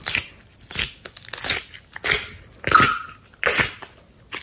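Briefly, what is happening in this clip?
Slime squeezed and kneaded by hand, giving wet, sticky clicks and pops.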